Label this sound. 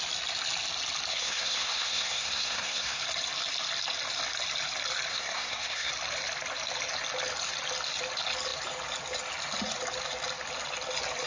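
water tap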